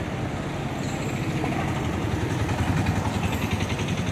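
Lorry's diesel engine running steadily with a low rumble.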